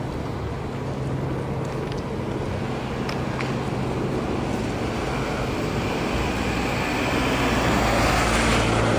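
City traffic noise with a steady low hum, and a vehicle approaching and passing close, growing louder to its loudest just before the end.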